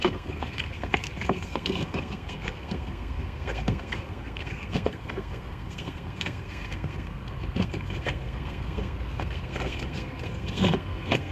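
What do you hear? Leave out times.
Sheet-metal radio mounting sleeve clicking and rattling by hand as it is pushed into the cutout of a fiberglass panel, with scattered light knocks and scrapes over a steady low rumble.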